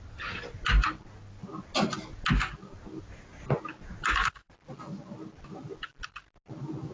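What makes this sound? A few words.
computer clicks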